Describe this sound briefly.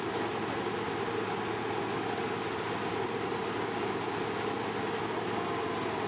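Claas Lexion 460 combine harvester's diesel engine running steadily with a constant low hum as the machine moves slowly along the road.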